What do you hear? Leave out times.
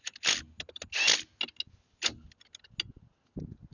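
Metal tools and parts clinking and clattering.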